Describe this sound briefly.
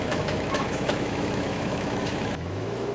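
A steady mechanical hum with an engine-like drone.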